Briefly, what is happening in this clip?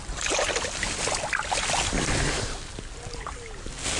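Water lapping and splashing lightly at the shore's edge, with scattered clicks and rustles from a small caught fish and the fishing rod being handled.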